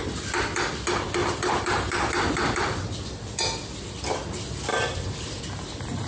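Metal spoon stirring in an aluminium pressure cooker, clinking and scraping against the pot's sides about four times a second for roughly three seconds, then a couple of single clinks.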